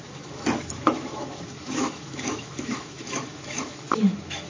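Stirring and scraping a tomato and gram-flour masala in a cooking pan: irregular scrapes and light taps of the spoon against the pan.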